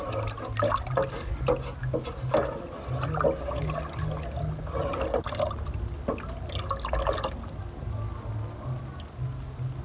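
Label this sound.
pouring liquid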